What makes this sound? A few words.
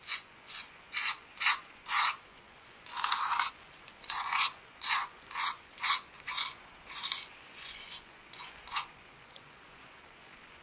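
rubbing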